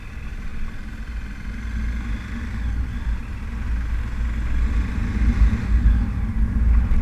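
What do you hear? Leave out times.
Motorcycle engine running while being ridden, with steady wind rumble on the microphone; the engine note rises and falls a few times with the throttle.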